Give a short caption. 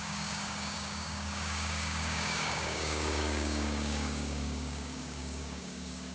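Turbocharged Rotax 915iS four-cylinder engine and propeller of a Just Aircraft SuperSTOL running at takeoff power.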